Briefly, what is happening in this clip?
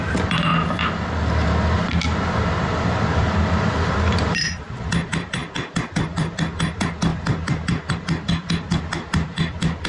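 Hand hammer striking a red-hot iron bar on a steel anvil.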